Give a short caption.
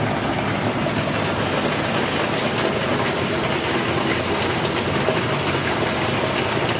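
Pump running steadily as crude oil and water are pumped into a tank, with the mixture pouring and splashing from a pipe into the tote.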